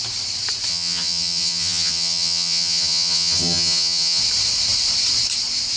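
A steady, high-pitched chorus of cicadas, with a few faint clicks.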